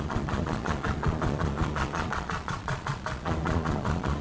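A paint-loaded sponge pounced over and over onto a canvas: soft, rapid, even dabbing taps, about six a second.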